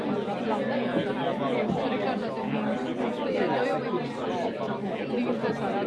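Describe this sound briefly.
Many people talking at once in a large hall: an audience chatting in small groups, a steady hubbub of overlapping voices with no single speaker standing out.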